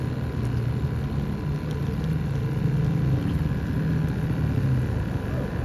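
A steady low motor hum with faint steady higher tones above it.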